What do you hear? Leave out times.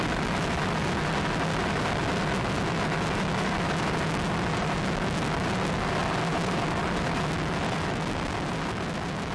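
Inshore lifeboat's outboard engines running at speed, mixed with a steady rush of wind and spray on the boat-mounted microphone.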